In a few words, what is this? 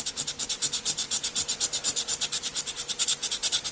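sanding sponge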